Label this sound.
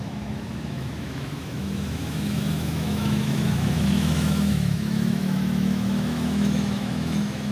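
vehicle engine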